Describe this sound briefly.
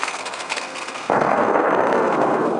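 Bicycle rolling over wooden boardwalk planks: a rapid, continuous clatter from the wheels and bike, with rushing wind noise on the camera.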